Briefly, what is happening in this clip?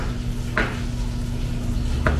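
Knife chopping vegetables on a plastic cutting board.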